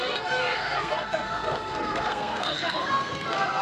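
Many high-pitched voices shouting and calling over one another without pause, players and spectators at a children's football match.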